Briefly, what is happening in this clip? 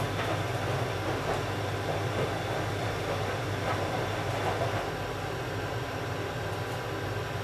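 Steady low mechanical rumble.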